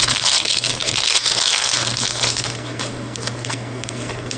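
Foil wrapper of a baseball card pack crinkling loudly as it is torn open, for about the first two and a half seconds. Then quieter soft clicks and rustles as the cards are handled.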